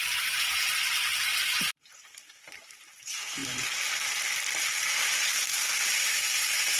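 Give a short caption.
Onions frying in oil in a steel kadhai on a gas stove: a steady sizzle.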